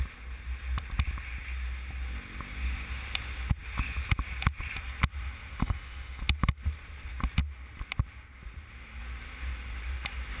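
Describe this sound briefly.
BMW F800GS parallel-twin engine running and revving as the motorcycle rides a rough, rocky dirt track, under a heavy low rumble of wind on the microphone.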